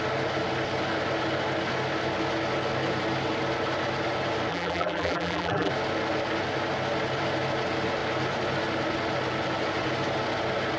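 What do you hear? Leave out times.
Metal lathe running steadily, its motor and gear train humming.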